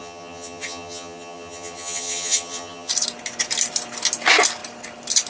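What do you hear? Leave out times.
Light metallic clicks and scrapes of a small hand pick working at the hose clamps and rubber fuel lines of an old outboard motor.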